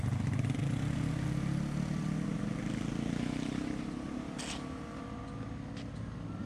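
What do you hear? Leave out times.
Motorcycle engine running.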